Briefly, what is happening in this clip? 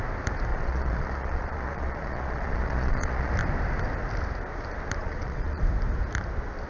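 Gusty wind buffeting the microphone.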